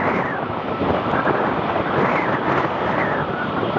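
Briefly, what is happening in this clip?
Twin rear-mounted turbofan engines of an Embraer ERJ-145-family regional jet running at high power for takeoff: a steady jet noise with a whine that rises, falls and rises again several times.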